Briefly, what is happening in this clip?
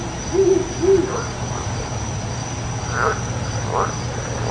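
Night chorus.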